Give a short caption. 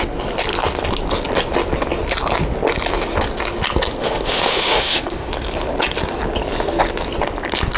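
Someone biting into and chewing crispy deep-fried pork knuckle (crispy pata), close to the microphone: steady crackly crunching.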